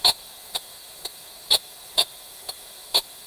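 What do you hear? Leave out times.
P-SB7 spirit box sweeping through radio stations, played through a small plugged-in speaker.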